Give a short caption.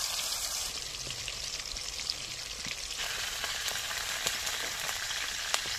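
Fish steaks deep-frying in hot oil in an iron kadai: a steady sizzle with scattered small crackles and pops.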